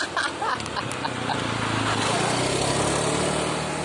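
A motorcycle engine comes up and passes, getting louder to a peak about two and a half to three seconds in, then fading to a steady hum. A few short clicks or snatches of voice come in the first second and a half.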